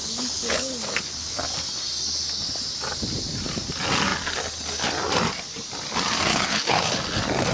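Footsteps scuffing on pavement and repeated knocks of bags and handling on a hand-carried camera, over a high hiss; a low steady hum runs through the first half and fades out.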